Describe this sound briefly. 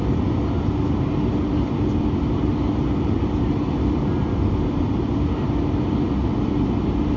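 Steady cabin noise of an Airbus A320 in flight, heard from a window seat over the wing: engine drone and rushing airflow with a steady low hum.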